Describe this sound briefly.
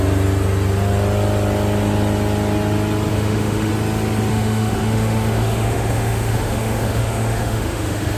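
Motorboat engine opening up from low speed.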